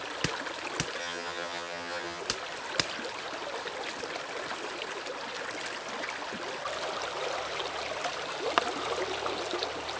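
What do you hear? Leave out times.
Shallow stream running over stones.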